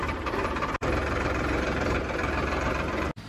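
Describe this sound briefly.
Diesel tractor engine running as the tractor drives along, heard from the driver's seat, with a couple of abrupt cuts.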